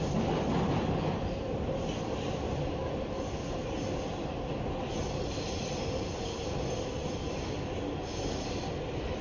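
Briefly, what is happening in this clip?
Inside an R160B Siemens subway car running at speed: steady rumble and rattle of wheels on rail.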